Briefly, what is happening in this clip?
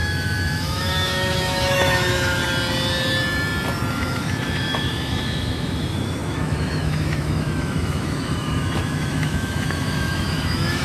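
Micro electric radio-controlled E-flite UMX Gee Bee R2 flying overhead.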